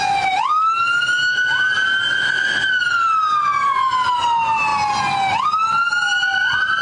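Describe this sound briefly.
Police car sirens in wail mode.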